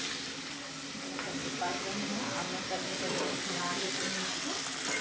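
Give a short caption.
Cubed potatoes and sliced onions sizzling as they fry in hot oil in a kadhai, a steady hiss.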